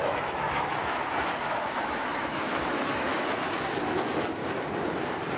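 Jet noise from a formation of Black Eagles' KAI T-50B Golden Eagle jets flying past: a loud, steady rushing sound.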